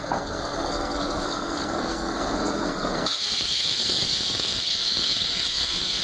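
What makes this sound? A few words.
sawmill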